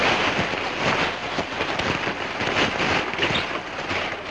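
Footsteps of several men walking through dry leaves and brush: a steady, irregular crunching and crackling.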